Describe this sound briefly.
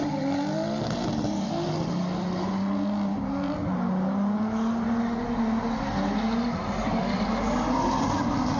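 Drift car engine revving hard.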